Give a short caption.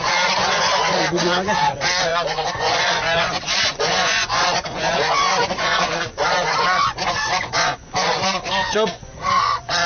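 A flock of domestic geese honking, many short calls overlapping in a continuous clamour.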